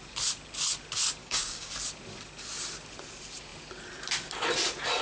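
Paper cardstock being handled and slid across a work mat: a series of short papery rubs and scrapes, with a busier cluster near the end.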